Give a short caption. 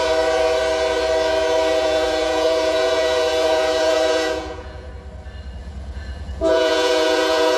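Norfolk Southern diesel freight locomotive's horn sounding three loud blasts, long, short and long, after a fainter opening tone. As the locomotive passes, its engine and the freight cars' wheels rumble and click along the rails, growing louder.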